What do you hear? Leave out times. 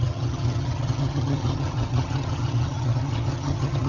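A vehicle engine idling steadily, a loud, even, low-pitched running sound.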